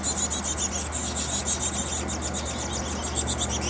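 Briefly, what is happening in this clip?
Carolina chickadee nestlings begging inside the nest box: a high, rapid, raspy chatter in bouts with short breaks, over a low rumble.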